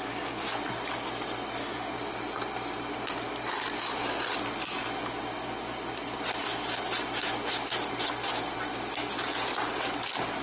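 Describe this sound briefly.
Cardboard Priority Mail box being handled and opened: scattered clicks, taps and scrapes on the carton.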